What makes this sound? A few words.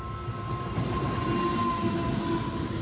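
freight train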